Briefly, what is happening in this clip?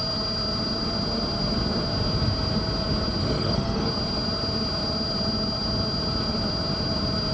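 Emax Nighthawk 280 FPV quadcopter's brushless motors and propellers whining in flight, heard through the onboard camera, the pitch drifting slowly up and down, over a rush of wind and a constant high-pitched tone.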